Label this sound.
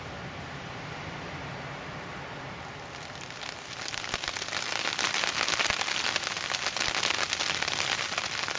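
rain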